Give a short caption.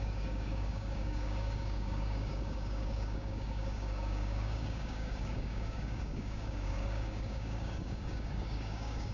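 Diesel engine of a JCB 3DX backhoe loader running steadily at a constant speed, a continuous loud drone with no revving.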